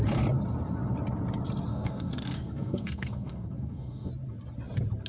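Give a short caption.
Car cabin sound while driving: a steady low engine and tyre rumble with scattered small rattles.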